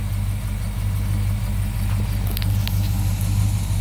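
A 1970 Dodge Coronet's 383 Magnum big-block V8 idling steadily.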